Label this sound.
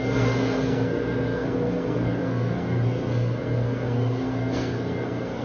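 hum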